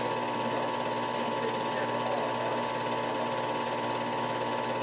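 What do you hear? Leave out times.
Film projector running: a steady, even mechanical clatter of the film transport with a constant whine.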